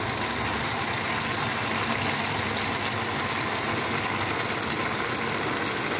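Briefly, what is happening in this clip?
Minced meat, diced potatoes and carrots simmering in broth in a wok: a steady, even bubbling.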